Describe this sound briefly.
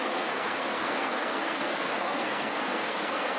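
Mountain stream rushing over rocks in a small white-water rapid: a steady, unbroken rush of water.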